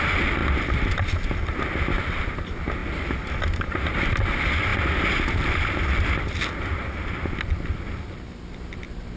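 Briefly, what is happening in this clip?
Wind buffeting a body-worn action camera and skis hissing through powder snow on a downhill run.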